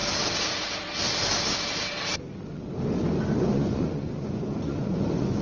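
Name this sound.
mine wagon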